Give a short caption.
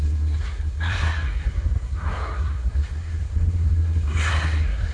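A woman breathing hard as she recovers from exertion.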